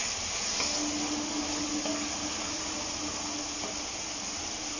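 Masala frying in oil in a kadhai, with a little water just added, giving a steady sizzle and hiss; the water is added to keep the masala from burning.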